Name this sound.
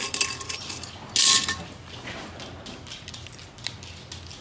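Lego pieces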